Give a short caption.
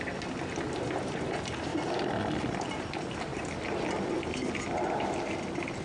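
Cockapoo puppies eating from a shared food bowl: faint, continuous smacking and chewing with many small clicks.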